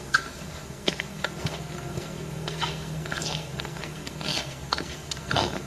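Fresh sliced bamboo shoots crunching and crackling as a hand presses them down into a plastic jar, in irregular short clicks and crunches, over a steady low hum.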